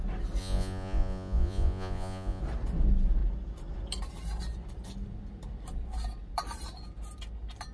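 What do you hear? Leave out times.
A metal spoon and chopsticks clinking and scraping against a stainless-steel lunch tin, over a steady low vehicle rumble.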